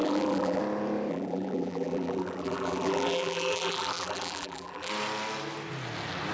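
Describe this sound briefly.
Porsche 911-based race cars, including 935s, passing one after another. Their flat-six engines rise in pitch under acceleration and fall as each car goes by, swelling and fading several times over.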